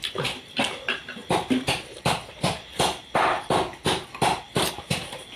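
A person chewing food with wet mouth smacks, a steady run of sharp clicks at about three a second.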